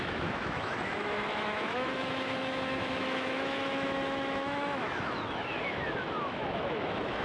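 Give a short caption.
Onboard sound of a foam RC plane's electric motor and propeller.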